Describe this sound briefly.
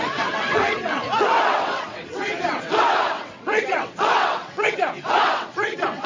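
A large crowd of people growling and yelling together in a "breakdown" warm-up drill, many voices overlapping.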